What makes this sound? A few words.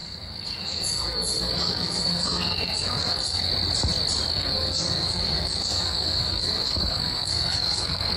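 cricket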